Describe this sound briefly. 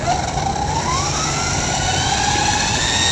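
Hummingbird FP fixed-pitch electric RC helicopter spooling up: a few clicks.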